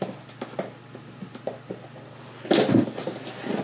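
A cardboard box being handled and turned over, with faint scrapes and light taps, then a louder knock a little under three seconds in.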